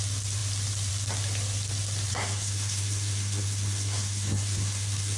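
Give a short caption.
Minced garlic sizzling steadily in hot oil in a nonstick frying pan as it toasts, over a steady low hum.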